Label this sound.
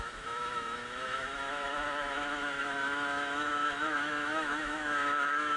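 moped engine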